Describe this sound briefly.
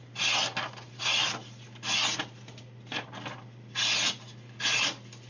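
Short rasping strokes of a steel paring knife blade rubbing against something.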